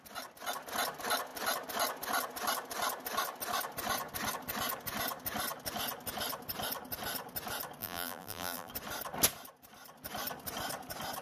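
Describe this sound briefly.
1922 Fairbanks Morse Model Z single-cylinder stationary gas engine running with a steady, evenly spaced beat.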